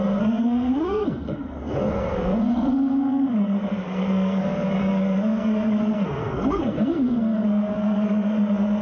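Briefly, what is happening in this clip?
FPV quadcopter's four brushless motors (T-motor F40 2306 2600kv spinning Ethix S4 props) whining steadily, the pitch swooping up and down as the throttle is punched and chopped through freestyle moves.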